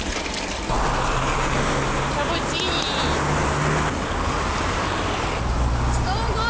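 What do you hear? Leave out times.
Night city street: a steady bed of traffic noise with a low hum, and a few faint, brief voices of passers-by.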